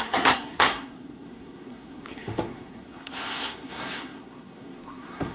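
A few sharp clacks, then the oven door opening and a metal baking sheet scraping as it slides out along the oven rack.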